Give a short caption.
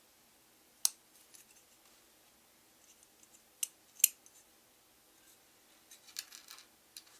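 Scattered sharp clicks and taps of small bolts and hardware being handled and fitted into a CPU cooler's black metal backplate.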